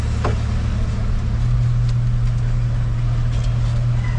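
Car engine running at low speed, heard from inside the cabin as a steady low hum, with a faint high tone coming in near the end.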